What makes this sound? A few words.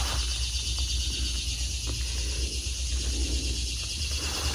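footsteps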